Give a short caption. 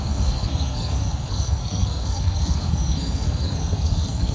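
Steady chorus of chirping insects, an even, rapid pulsing, over a low rumble.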